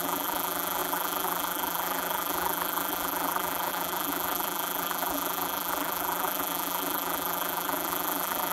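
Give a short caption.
Super 8 film projector running steadily, a constant mechanical hum made of several steady tones, with the film's soundtrack not playing.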